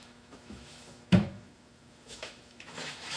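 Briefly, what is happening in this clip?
Plastic grocery bag crinkling and rustling, broken by scattered sharp knocks and clatter as a plastic cutting board and a knife are set down on a tiled countertop.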